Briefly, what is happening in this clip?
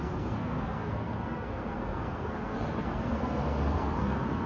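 Steady road traffic noise: a continuous, even rumble of city vehicles with no distinct single events.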